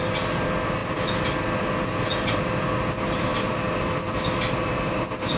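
Laser stencil cutter at work, cutting a stencil: a steady hum under a regular cycle, about once a second, of a sharp click followed by two short high chirps.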